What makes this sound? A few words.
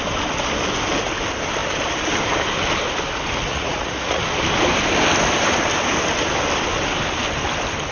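sea waves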